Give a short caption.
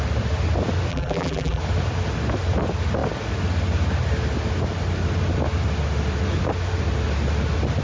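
Passenger ferry under way: its engines keep up a steady low drone with a thin steady hum above it, under the rushing wash of the water. Wind buffets the microphone, with frequent short knocks.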